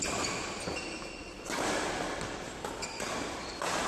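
Badminton racquets striking a shuttlecock during a doubles rally: three sharp smacks about two seconds apart, with lighter clicks between, echoing in a large hall.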